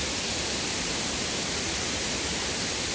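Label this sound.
waterfall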